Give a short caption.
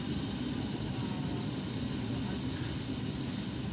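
ALn668 diesel railcar running at speed, heard from on board: a steady, dense engine drone and running rumble.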